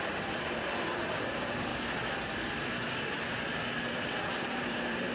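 Steady, dense background din of a busy buffet restaurant's dining room, a constant wash of noise with faint, indistinct voices in it.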